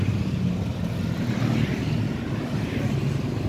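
Steady drone of a motor vehicle engine running in street traffic, with a constant low hum over road noise.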